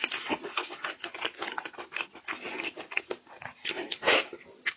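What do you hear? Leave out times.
Close-miked eating of whole red shrimp: many short wet clicks of sucking and chewing, mixed with crackling as the shells are pulled apart and peeled.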